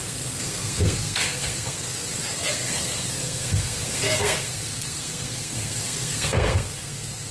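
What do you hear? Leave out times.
Fried rice sizzling in a frying pan while a wooden spatula stirs and scrapes it, with scattered sharp knocks.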